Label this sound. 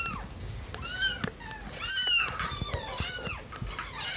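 kitten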